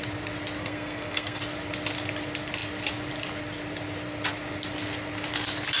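Scattered light clicks, taps and rustles of paper and small embellishments being handled on a tabletop, over a steady faint hum. A louder rustle comes near the end.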